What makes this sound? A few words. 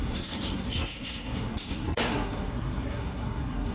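brake shoes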